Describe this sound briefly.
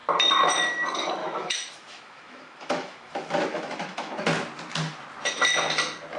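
Byō tacks being hammered into the leather head of a taiko drum.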